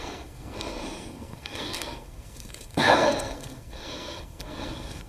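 A man breathing in and out close to the microphone, about one breath a second, with one louder breath a little past the middle.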